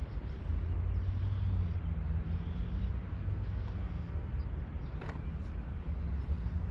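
A single light click about five seconds in: an Odyssey White Hot 2-Ball putter striking a Titleist Pro V1 golf ball on a short putt. It sits over a steady low outdoor rumble like distant traffic.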